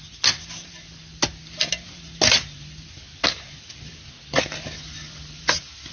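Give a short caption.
Metal hoe blade chopping into dry, stony soil.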